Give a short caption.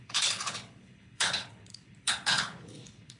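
Hand ratchet wrench clicking in quick runs as screws are tightened into a garage door opener's wall bracket.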